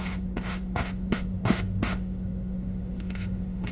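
Steel spoon scraping flour off a paper plate into a nonstick pan: a quick run of short scrapes and taps in the first two seconds, then a few lighter ones.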